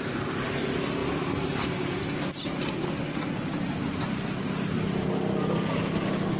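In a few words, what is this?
vehicle engine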